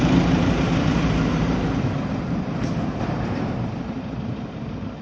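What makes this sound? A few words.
engine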